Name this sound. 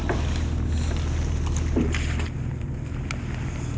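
boat engine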